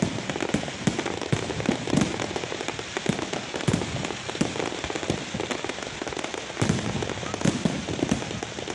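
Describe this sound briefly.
Fireworks display: a continuous dense crackle of many sharp pops.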